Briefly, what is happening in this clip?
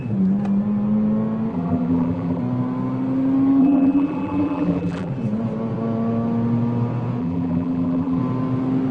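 Mazda RX-8's twin-rotor rotary engine at full throttle, heard from inside the cabin.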